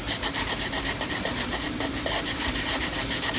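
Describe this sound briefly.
Felt-tip marker scratching and rubbing on paper in many short strokes, faint, as an area is filled in with ink.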